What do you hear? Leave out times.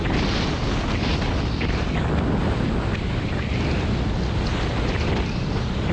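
Dirt bike running along a rough dirt track, its engine mixed with heavy wind buffeting on the helmet-mounted microphone, a steady loud rumble.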